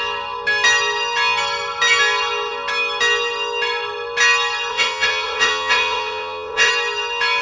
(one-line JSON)
{"title": "Gießen, Deutschland - Glocken der Lichtkirche", "date": "2014-06-13 12:13:00", "description": "Three people with sound proof head phones (needed!) ring the bells of the temporarily installed \"Lichtkirche\" at the Landesgartenschau. Systematic tuning (of the bells) meets chaotic coordination. Recorded with ZoomH4N", "latitude": "50.59", "longitude": "8.69", "altitude": "161", "timezone": "Europe/Berlin"}